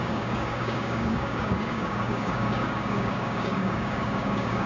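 Shrimp boat's engine running steadily: a constant low hum under an even rushing noise.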